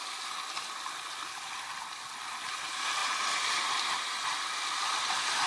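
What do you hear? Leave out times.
Sea surf washing and foaming over shoreline rocks.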